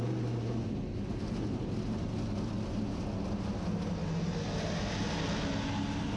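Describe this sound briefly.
Small-block 358 dirt modified race engine running at low revs, heard from inside the car's cockpit.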